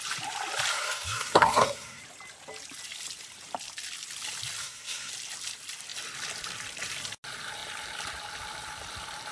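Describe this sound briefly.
Water from a garden hose pouring and splashing onto a pile of stones, a steady trickling rush.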